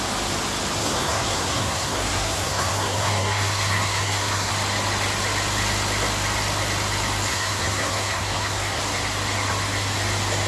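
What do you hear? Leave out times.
A row of TX-148 automatic thread-tapping machines and their vibratory bowl feeders running: a steady low hum with a continuous hiss-like rattle of small metal blanks jostling in the bowls, and a few small ticks.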